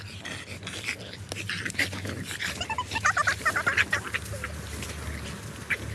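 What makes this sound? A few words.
dog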